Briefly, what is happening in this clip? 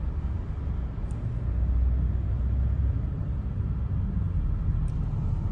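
Road and engine noise inside the cabin of a moving Chevrolet car.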